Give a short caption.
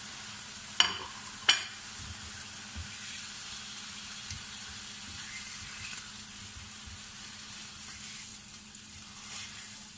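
Thin slices of pork sizzling in a frying pan over a gas flame.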